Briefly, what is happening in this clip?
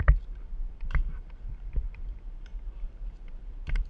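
Scattered sharp clicks and knocks of tree-climbing hardware: carabiners, a metal rigging device and rope being handled against a palm trunk.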